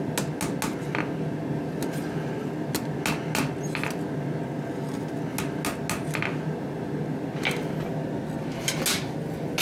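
Light, irregularly spaced hammer taps on a hand-forged iron strap hinge, straightening the small bow left by stamping the touch mark. Near the end a quick run of even scrubbing strokes on the metal starts, about five a second.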